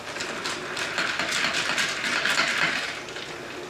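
A long spoon stirring a michelada of beer and tomato juice over ice in a glass, clinking over and over against the glass and the ice in small irregular taps.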